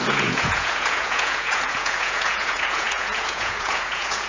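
Audience applauding, faint and steady, a dense patter of many small claps.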